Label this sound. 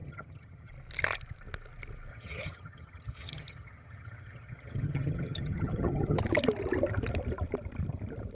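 scuba bubbles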